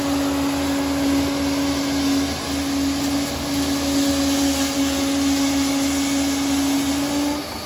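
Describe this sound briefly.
Liebherr PR 746 crawler dozer working under load, pushing soil with its blade: loud steady engine noise with a strong, even whine on top.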